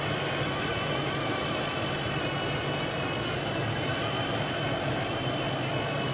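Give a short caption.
Blade mCPX micro RC helicopter in flight: its motor and spinning rotors give a steady high-pitched whine that wavers slightly in pitch as it manoeuvres.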